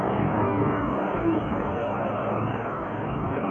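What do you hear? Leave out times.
Steady, loud rushing kitchen noise in front of a lit gas-fired pizza oven.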